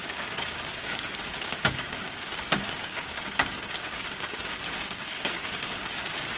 Ypsilanti, MI - rain in car
3 April 2018, 20:30